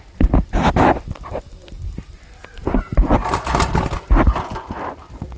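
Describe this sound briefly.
Pet budgerigars giving harsh squawks and chatter in three bursts, with a few knocks mixed in.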